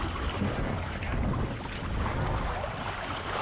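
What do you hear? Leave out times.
Wind buffeting the microphone and water rushing and slapping against the hull of a sailboat under way in choppy water.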